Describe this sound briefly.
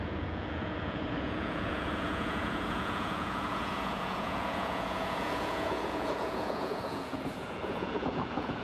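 DB class 218 diesel-hydraulic locomotive hauling a passenger train past. Its engine's steady low drone builds first.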